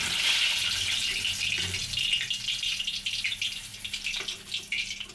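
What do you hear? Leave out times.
Paneer rolls wrapped in moong dal papad sizzling as they deep-fry in hot oil in a wok, with a few light knocks of a slotted metal spoon against the pan.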